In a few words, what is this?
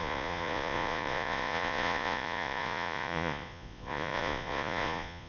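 cordless drill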